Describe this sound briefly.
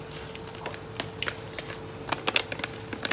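Plastic sauce-mix sachets crinkling and crackling as they are handled and shaken to empty powder into a mug.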